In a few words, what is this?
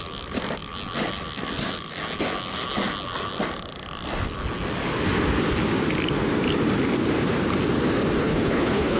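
footsteps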